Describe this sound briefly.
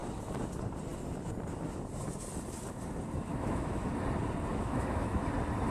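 CAF SRV-1 light rail train running along its track: a steady rumble of wheels and running gear.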